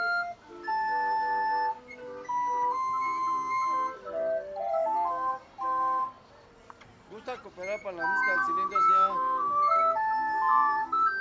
de Mayo, Centro histórico de Puebla, Puebla, Pue., Mexique - Puebla - Orgue de Barbarie
Puebla (Mexique)
Le joueur d'orgue de Barbarie